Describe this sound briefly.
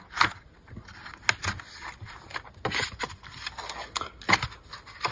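Kraft cardboard cover being pushed onto the discs of a disc binding: scattered soft clicks and taps with light paper rustling.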